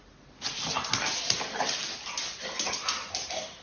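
A dog making short, irregular vocal sounds, starting about half a second in, mixed with sharp clicks that fit claws on a wooden floor. The dog is excited over a treat it has just been given.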